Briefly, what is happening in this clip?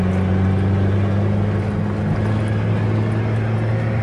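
Mitsubishi Pajero 2.5's engine heard from inside the cabin, pulling the vehicle along a snowy off-road track.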